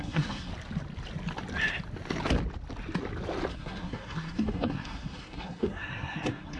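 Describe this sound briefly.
Wind rumbling on the microphone, with splashing and several sharp knocks.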